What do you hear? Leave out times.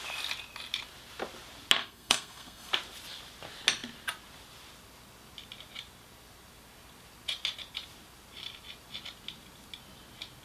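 Scattered sharp metallic clicks and rattles of a Parkside PET 25 electric nailer-stapler's magazine being worked by hand as a strip of fasteners is fed in, coming in small clusters with quiet gaps between.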